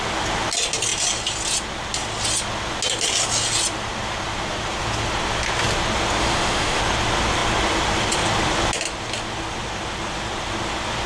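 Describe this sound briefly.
A metal skimmer ladle clinking and scraping against the inside of a stainless steel pot, in scattered clusters of sharp clinks, over a steady hiss.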